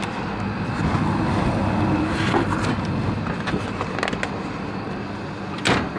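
Steady traffic-like rumble and a low hum around the vending machine while a boxed hot dog is taken from its delivery compartment, with a light knock about halfway through. Near the end come two sharp plastic clacks, the compartment's flap door snapping shut.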